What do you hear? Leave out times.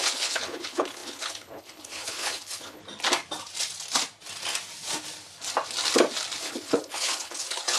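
Groceries being unpacked from shopping bags onto a table: plastic bags and packaging crinkling and rustling, with frequent knocks and clinks as bottles, cartons and packages are set down.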